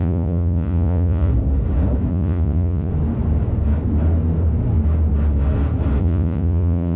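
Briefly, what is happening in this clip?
1-litre stock car engine heard from inside the cockpit, running steadily at low revs.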